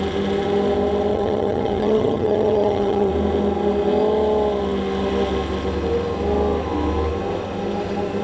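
Quadcopter drone's propellers and motors whining steadily in flight, several pitches wavering slightly up and down as the motors adjust speed, over a low rumble.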